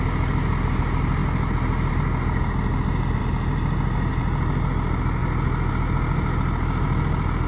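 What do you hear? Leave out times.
Heavy diesel engine of earthmoving machinery running steadily.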